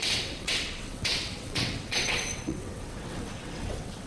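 Chalk writing on a chalkboard: a quick run of sharp taps and scratchy strokes about half a second apart, with a brief high squeak of the chalk near the middle, then the writing stops.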